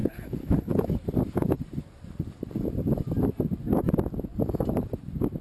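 Irregular low thumping and buffeting from wind and chop hitting a small motor tender and the camera in its waterproof housing, with faint voices now and then.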